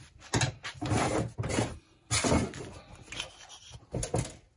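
A series of short scraping and knocking noises as the greasy outer cup of a CV axle's inner joint is worked off the shaft and ball bearings, its retaining snap ring just removed.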